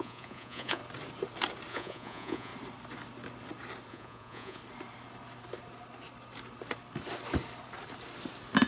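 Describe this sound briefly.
Leather lace being pulled through the lacing holes of a catcher's mitt during relacing: scattered rubbing and zipping scrapes of lace on leather.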